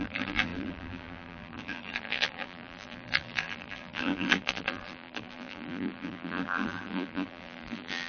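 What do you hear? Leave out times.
Scattered light clicks and rustling as gloved hands handle wires and push rubber-booted connectors onto the ammeter terminal posts on the back of an instrument cluster.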